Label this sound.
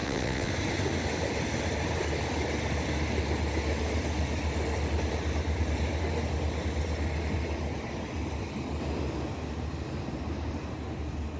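train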